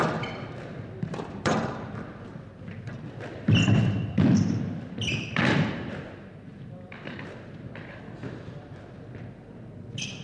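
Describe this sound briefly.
A squash rally.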